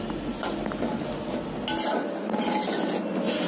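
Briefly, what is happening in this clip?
A spoon stirring and scraping through a tomato-cashew masala in a stainless steel pan, with scattered clinks against the pan. The masala has just been thinned with half a cup of water.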